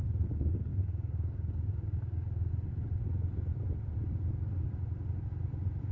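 Steady low rumble of a vehicle's engine and tyres at road speed, heard from on board while driving along a paved road.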